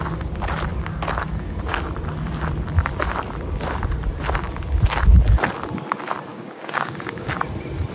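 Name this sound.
footsteps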